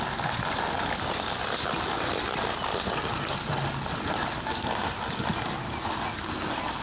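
A ridden horse's hoofbeats on a dry dirt arena: an irregular run of dull strikes as it moves around the pen.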